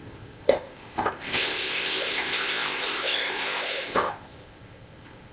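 Kitchen tap running in a steady stream for about three seconds, then shut off, with a couple of light clicks just before it starts.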